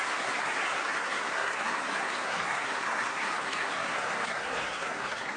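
A large seated audience applauding steadily, the clapping fading away near the end.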